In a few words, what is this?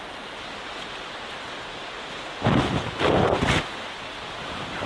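canvas tent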